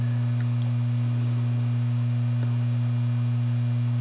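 Steady low electrical hum: one low tone with a fainter one an octave above, unchanging throughout.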